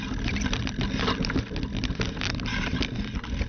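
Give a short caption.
Loud, steady low rumble with many clicks and knocks on a camera carried along a rough trail among mountain bikes: wind and handling noise on the microphone, with rattling from the bikes and trail.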